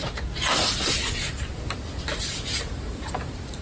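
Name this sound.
cards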